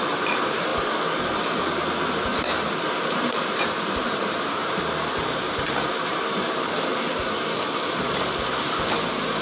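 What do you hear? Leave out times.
Chicken, green capsicum and coriander stems sizzling steadily as they fry in a pan, stirred with a steel ladle that scrapes and taps lightly against the pan now and then.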